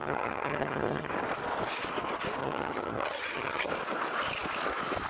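Wind rushing over the microphone with longboard wheels rolling on asphalt, a steady noise with a few brief louder hisses.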